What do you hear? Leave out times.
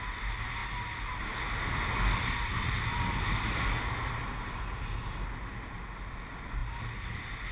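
Steady rush of air past a camera microphone on a paraglider in flight, swelling and easing slowly.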